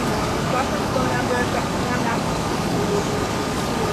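Steady roadside background noise, like passing traffic or a running vehicle, with faint voices talking in snatches.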